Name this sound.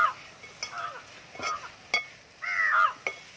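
crow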